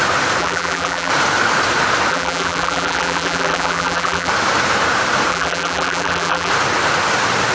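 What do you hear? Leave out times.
Hailstorm.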